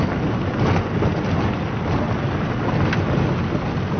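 Wind blowing across the camera microphone: a loud, steady, fluttering rumble with hiss above it.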